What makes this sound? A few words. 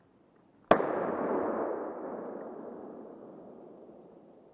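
rifle shot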